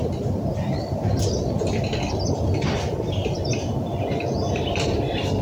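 Small birds chirping and twittering in quick scattered calls, thickest about a second in, around two and a half seconds in and again near the end, over a steady low background rumble.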